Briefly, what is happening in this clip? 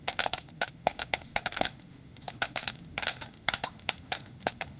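Popcorn kernels popping in hot bacon grease: a fast run of sharp pops that thins out to scattered single pops.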